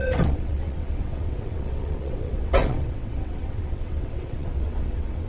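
The last of the train's door-closing warning beeps stop just after the start, followed by a sharp thump as the sliding doors shut. A steady low hum from the standing electric train follows, with a sharp click about three seconds in and another near the end.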